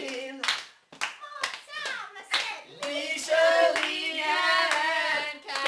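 Several people singing together unaccompanied, with scattered sharp hand claps.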